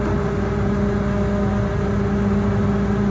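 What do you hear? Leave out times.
Flatbed tow truck's engine running at a steady raised speed to drive the hydraulic winch that pulls a car up the bed on its cable, a steady drone.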